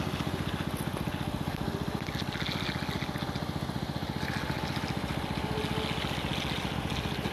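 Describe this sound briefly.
Tractor engine running steadily, an even low drone that does not change.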